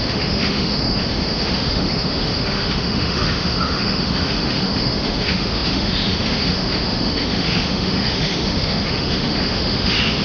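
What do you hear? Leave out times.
Late-summer chorus of insects, crickets trilling as one steady high-pitched drone, with scattered faint bird chirps over a low, steady background noise.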